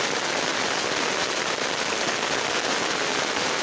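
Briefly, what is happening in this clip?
Heavy rain pouring steadily onto a flooded road and standing water, a dense, even hiss of splashing drops.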